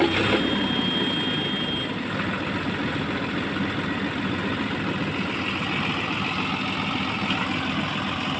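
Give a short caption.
Diesel engines of a Sonalika tractor stuck in mud and a JCB 3DX backhoe loader pushing it, both working under load.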